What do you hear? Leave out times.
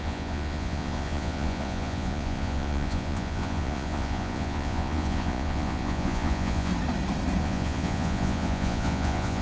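BNSF manifest freight train's cars (tank cars, covered hoppers and boxcars) rolling slowly past. The steel wheels on the rails make a steady, continuous rumble and clatter.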